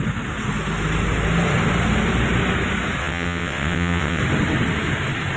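A truck running close by on a wet, muddy road: a steady low engine rumble with tyre and road noise.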